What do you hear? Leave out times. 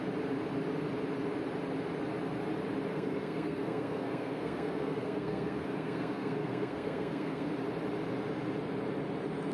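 Steady machinery drone of a tanker's engines and ship's machinery, heard from on deck during berthing: an even hum with a broad rush over it.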